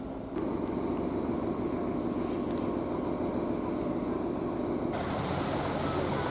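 The passenger boat's engine running steadily as it pulls away from the pier. About five seconds in, a loud rushing hiss of air and water comes in over the engine and stays.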